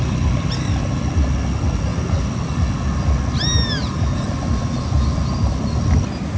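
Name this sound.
animal call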